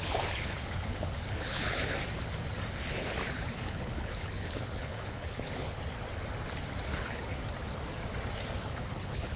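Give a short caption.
Outdoor nature ambience.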